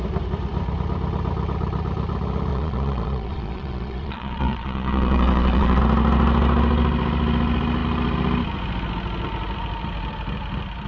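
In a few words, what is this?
motorcycle engine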